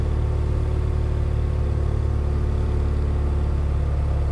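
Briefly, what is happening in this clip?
Diamond DA40 light aircraft's piston engine and propeller drone heard from inside the cockpit, running steadily.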